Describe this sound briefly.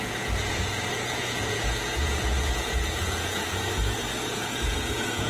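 Horizontal metal-cutting bandsaw running, its blade cutting through round metal bar stock: a steady sawing noise with a thin high whine.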